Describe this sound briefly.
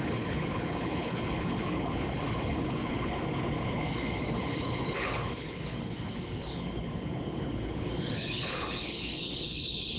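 Taiwan Railway electric multiple-unit train running past and away along an underground platform.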